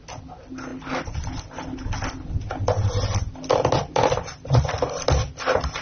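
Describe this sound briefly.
Rolled-newspaper weaving tubes rustling and scraping as they are threaded and pulled through a tightly woven paper border, in many irregular short crackles with a few dull knocks of handling.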